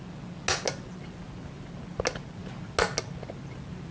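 Plastic grind-adjustment nut on a Porlex JP-30 ceramic burr hand grinder being turned by hand, clicking over the detent bumps in the plastic: three sharp clicks, each followed by a lighter tick. Each click is one step of the grind setting.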